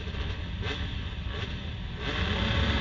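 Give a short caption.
A full start line of motocross bikes revving on the gate.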